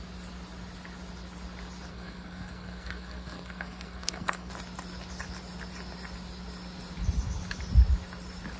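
Cat chewing dried sardines (niboshi): faint, scattered small crunching clicks as the hard little fish break between its teeth. Two soft low thumps about seven seconds in, over a steady low hum.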